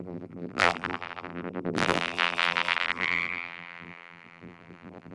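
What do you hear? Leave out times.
Daytime fireworks display.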